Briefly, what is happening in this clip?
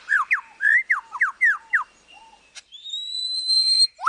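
Superb lyrebird singing, running through mimicked calls of other birds.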